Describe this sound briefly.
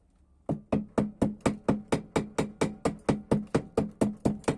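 Chipping hammer striking slag off a fresh stick weld on steel plate.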